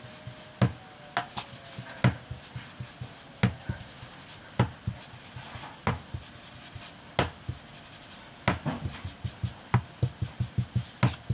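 Ink blending tool dabbing brown ink onto paper edges on a desk: sharp taps about once a second, then a run of quicker, lighter taps near the end.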